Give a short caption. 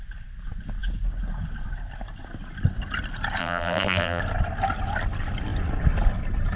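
Underwater water noise picked up by a diver's camera: a low steady rumble with bubbling.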